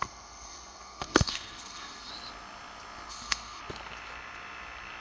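A few sharp clicks and knocks over a steady background hiss, the loudest a quick cluster about a second in and a single click about three seconds in, typical of a handheld camera being handled and moved.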